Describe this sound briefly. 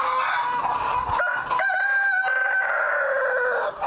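A flock of Tiger chickens clucking and chattering.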